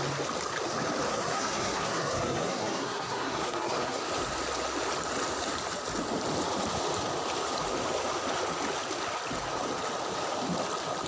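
Small waves breaking and washing against shoreline rocks and a concrete pillar, a steady rush of surf.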